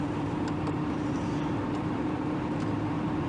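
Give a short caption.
A steady background hum, one tone held over a low rumble, with a few faint small clicks from wires and a screwdriver being handled at a terminal block.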